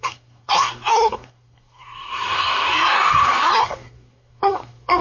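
A baby's high-pitched cries: a few short cries, then one long wavering cry of about two seconds, then two more short cries near the end.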